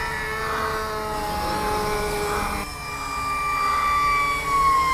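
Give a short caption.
Homemade quadcopter's electric motors and propellers whining in flight, several pitches at once.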